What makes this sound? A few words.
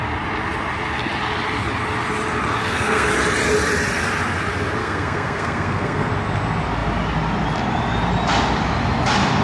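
vehicle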